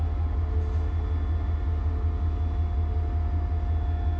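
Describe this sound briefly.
Diesel engine of an SRT CSY-class diesel-electric locomotive running steadily.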